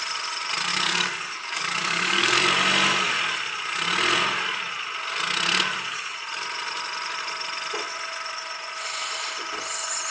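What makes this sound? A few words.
hay squeeze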